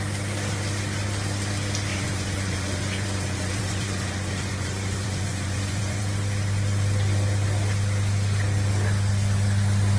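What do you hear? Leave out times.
Spray booth running: a steady electric hum from its fan motor over a rushing flow noise.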